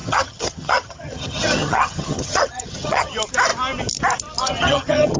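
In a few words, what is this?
dog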